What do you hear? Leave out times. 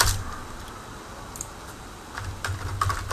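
Typing on a computer keyboard.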